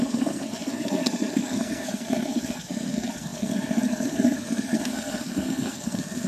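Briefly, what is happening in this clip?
Shallow stream flowing over a bed of pebbles and small rocks, heard close up as a steady rush and gurgle of water.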